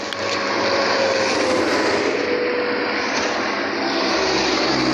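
A road vehicle passing: its engine and tyre noise builds to a peak about one and a half seconds in with a slightly falling tone, then a second swell with a low engine hum comes near the end.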